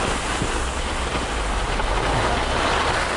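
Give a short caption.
Skis hissing and scraping over packed snow during a run down a gentle slope, with wind buffeting the microphone.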